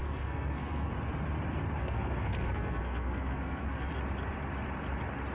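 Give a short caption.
A car driving along a town road, heard from inside the cabin: steady engine drone with tyre and road noise.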